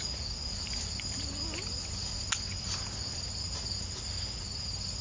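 Steady high-pitched chorus of insects in the grass, continuous throughout. A single sharp click about two and a half seconds in is the loudest sound.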